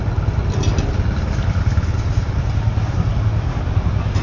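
A steady low engine rumble, like an idling motor vehicle, with a few light clicks over it.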